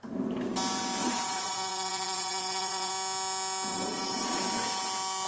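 Sansui semi-automatic washing machine's timer buzzer sounding a steady electric buzz, signalling that the wash timer has run out and the wash cycle is finished. It comes in under a second in and holds unchanged.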